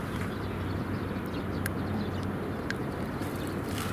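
Steady outdoor background noise with a constant low hum and a couple of faint ticks about two and three seconds in.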